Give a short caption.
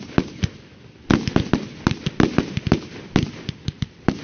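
Consumer (category F2) firework batteries firing their finale: a few scattered pops.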